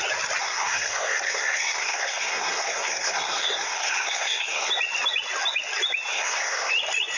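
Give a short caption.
A dense chorus of birds chirping and whistling over a steady hiss.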